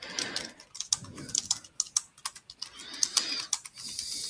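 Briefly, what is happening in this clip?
Typing on a computer keyboard: an irregular run of keystroke clicks.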